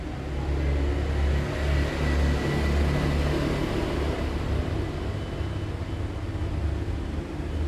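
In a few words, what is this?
rumble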